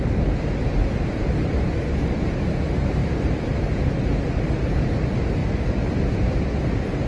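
A steady, even rushing hiss of outdoor ambience, with a faint, very high ticking about four times a second.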